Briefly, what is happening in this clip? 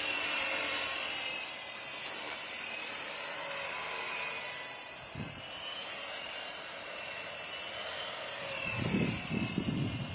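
Art-Tech Falcon 400 CCPM electric RC helicopter in flight: a high motor and gear whine over the rotor noise, its pitch gliding up and down as it manoeuvres.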